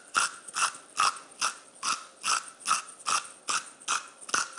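Hand salt mill being twisted, grinding salt in a steady rhythm of short crunching strokes, about two a second.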